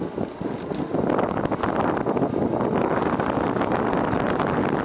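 Wind buffeting the microphone and road rumble from a small electric scooter being ridden, with the rushing growing louder about half a second in and staying loud, flecked with short knocks and rattles.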